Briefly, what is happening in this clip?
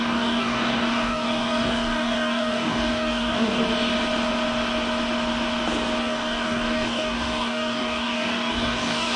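Small electric motors and gears of an RC tow truck's flatbed mechanism whining steadily as the tilted bed is brought back level.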